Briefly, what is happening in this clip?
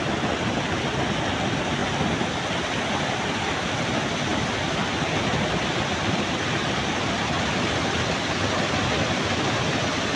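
Waterfall: a curtain of water pouring into a pool and churning it to foam, heard close up as a steady, unbroken rush and splash.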